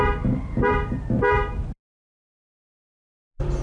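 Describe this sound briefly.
Car horns compared.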